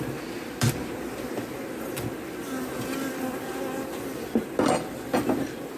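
Honeybees humming steadily over an open hive, with the sharp knocks of a hive tool against the wooden frame top bars: one loud knock about half a second in and a quick cluster of knocks near the end as the frames are worked loose.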